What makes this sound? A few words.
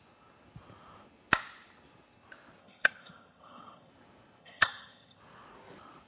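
valve tappets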